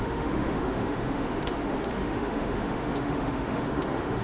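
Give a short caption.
Steady fan-like background hiss.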